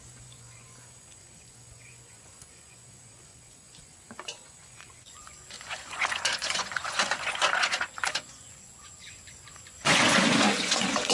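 Peeled fruit dropping and tumbling wetly onto ice cubes in a bowl, a clatter that comes in clusters from about halfway through. About nine and a half seconds in, a loud, sudden rush of water or liquid being poured in takes over.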